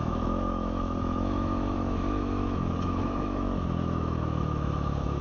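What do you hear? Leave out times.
Single-cylinder four-stroke engine of a 2012 Yamaha WR450F dirt bike, heard while riding.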